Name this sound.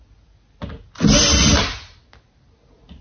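cordless drill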